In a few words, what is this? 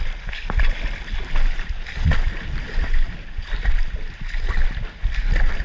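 wading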